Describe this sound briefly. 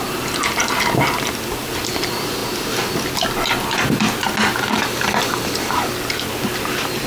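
A dog crunching a hard treat in its jaws.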